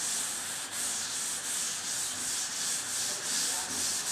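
A chalkboard duster wiping chalk off a blackboard in quick back-and-forth strokes: a soft, rhythmic scrubbing hiss, about three strokes a second.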